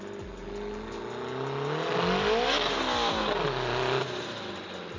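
A car accelerating hard at full throttle and passing close by. The engine note climbs in pitch, is loudest about three seconds in, and eases off sharply just after four seconds.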